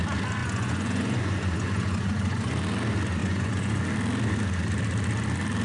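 1947 Harley-Davidson V-twin running steadily with the speed wavering a little, its exhaust open with no muffler fitted. It sounds flat for lack of back pressure, on its first run after about 60 years standing.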